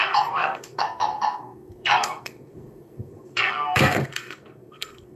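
Close handling noise of a small plastic toy figure being turned and fiddled with in the hands, in short irregular rustling and rubbing bursts, with one loud thump about three and a half seconds in and a few light clicks after it.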